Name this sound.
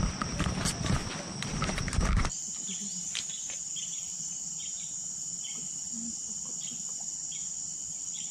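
insects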